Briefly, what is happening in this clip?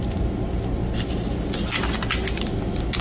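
Thin pages of a new study Bible being turned by hand: soft paper rustles and clicks.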